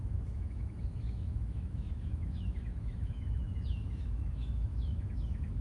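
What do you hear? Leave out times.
Small songbirds chirping.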